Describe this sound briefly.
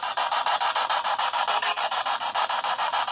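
Spirit box sweeping radio frequencies.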